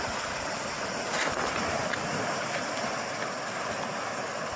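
River water rushing and churning steadily over rocks at the bank.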